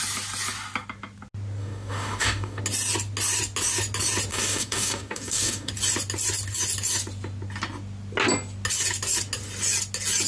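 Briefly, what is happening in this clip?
Glass muller grinding a wet paste of yellow ochre and indigo pigment on a glass slab, a continuous gritty rubbing. After a short pause, a metal palette knife scrapes the paste across the glass in many quick, short strokes.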